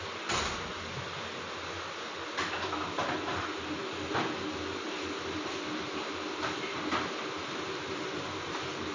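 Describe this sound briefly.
Steady, fan-like rushing noise of a running kitchen appliance, with a few sharp knocks and clinks of cookware at the stove.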